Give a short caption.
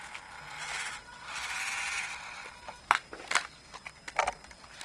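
Losi micro rock crawler's small electric motor and gearbox whining as the little truck drives, coming and going in stop-start bursts with a wavering pitch and sharp clicks in between.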